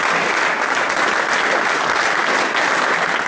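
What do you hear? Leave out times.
Audience applauding, many people clapping.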